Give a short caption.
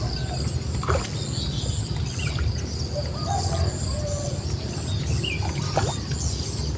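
A rooster crowing and chickens calling now and then, five or six short calls spread through the stretch.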